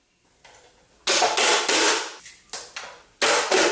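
A hand-pressed plastic vegetable chopper is being smacked shut, driving bell pepper pieces through its blade grid into the container below. Starting about a second in, it gives a series of sharp smacks, some in quick pairs, with lighter knocks between.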